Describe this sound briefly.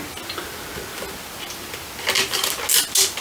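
A rolled-up paper art print being handled.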